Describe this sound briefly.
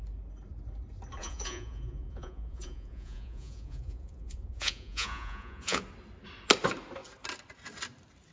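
Metal engine parts and tools clinking and knocking as pistons with their rings are handled for installation in a truck diesel.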